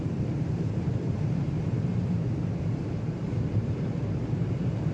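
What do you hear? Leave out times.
Steady low drone of a boat's engine, mixed with rushing wind and water noise.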